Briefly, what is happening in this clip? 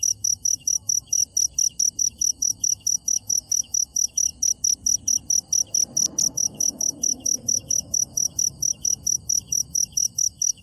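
Night insects chirping.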